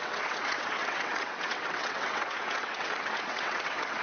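An audience applauding steadily, many hands clapping together in a large hall.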